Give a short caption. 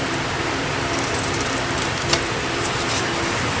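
Scissors snipping through cross-stitch fabric as it is trimmed to size: a scattered string of short, sharp snips over a faint steady hum.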